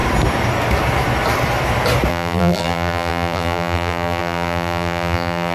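Steady low hum of kitchen background noise with a few faint clicks, and one brief voice sound about two and a half seconds in.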